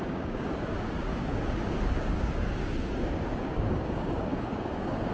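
Steady rush of a fast glacial river over boulders, mixed with wind buffeting the microphone.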